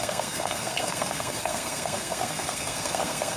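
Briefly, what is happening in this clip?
Electric Eel Wheel Nano e-spinner running quietly.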